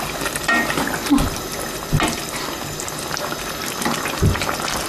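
Wooden spoon stirring chunks of vegetable stew in a stainless steel pot, with a few scattered knocks and scrapes against the pot over a faint steady frying hiss from the pot on the stove.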